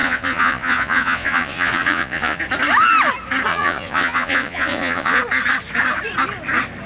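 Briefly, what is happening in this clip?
A flock of domestic ducks quacking continuously in a dense chorus of rapid, overlapping calls, the sound of ducks crowding around for bread.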